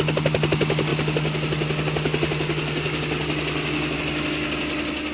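Steady machine-like drone with a fast, even pulsing beat over a low steady hum, fading out near the end.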